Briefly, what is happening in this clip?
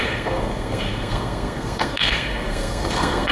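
Snooker balls clicking during a break: a few sharp clicks of cue tip on cue ball and ball on ball.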